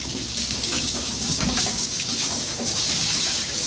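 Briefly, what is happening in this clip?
Water spraying from a hose onto pigs and a wet concrete pen floor, a steady hiss.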